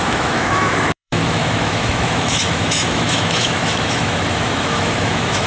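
A few short bursts of WD-40 aerosol spray, three or four quick hisses within about a second, lubricating an air-conditioner blower motor bearing that had been making a catching noise. A steady low hiss runs underneath.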